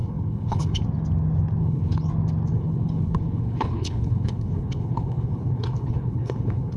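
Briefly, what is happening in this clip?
Tennis ball struck back and forth by racquets in a groundstroke rally.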